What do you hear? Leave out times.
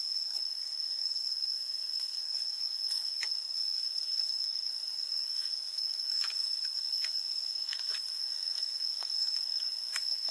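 A steady high-pitched whine, like a hiss, is the loudest sound, with a fainter higher tone above it. Now and then faint wet clicks and squelches come from hands rubbing chili marinade into a raw duck.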